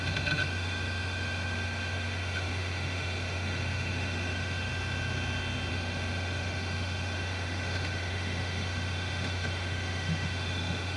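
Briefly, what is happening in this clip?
IBM Deskstar 3 DAQA-33240 3.5-inch IDE hard drive (1996, three platters, six heads) spinning with a steady whine and hum.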